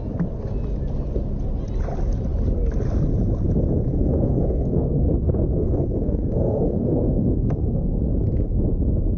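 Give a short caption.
Wind buffeting the microphone as a steady low rumble, with water sloshing against a boat hull.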